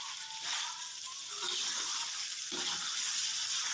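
Metal spatula stirring and scraping a thick shrimp curry with green beans and corn around a metal wok, one scrape about every second, over the steady sizzle of the reduced sauce cooking.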